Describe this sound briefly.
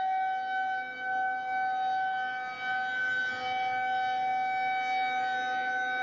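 Federal Signal 2001-130 electromechanical outdoor warning siren sounding its steady alert tone, very loud.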